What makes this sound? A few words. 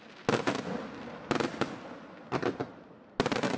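fireworks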